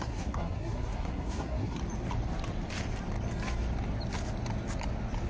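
Hooves of a carriage horse clip-clopping on a paved road, an even beat of about three strikes a second, with people's voices in the background.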